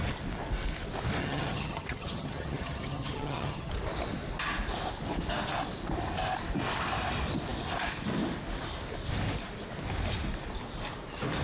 Eine Kuh leckt Mineralsalz aus einem Eimer.
A cow licks mineral salt from a bucket.